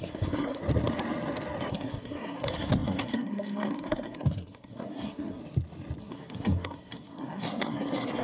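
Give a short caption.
Mountain bike being carried and pushed up wooden steps: irregular knocks, clatter and scraping of the bike and its mounted camera.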